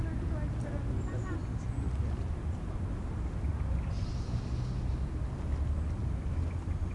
Grote Dobbe, Zoetermeer
Water and bird sounds during sound walk
Zoetermeer, The Netherlands, 13 October 2010, ~17:00